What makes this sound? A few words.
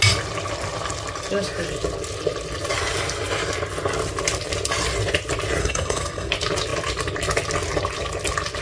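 cooking pot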